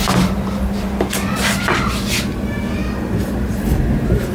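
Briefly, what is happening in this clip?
Steady low hum with scattered clicks and knocks.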